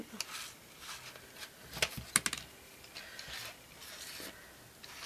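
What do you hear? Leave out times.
Wooden coloured pencils clicking and rattling against each other in their cardboard box as they are picked through and one is drawn out. Faint scattered clicks and rustles.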